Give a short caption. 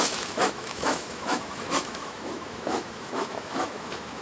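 Honey bees buzzing around open beehives, with single bees zipping close past the microphone again and again.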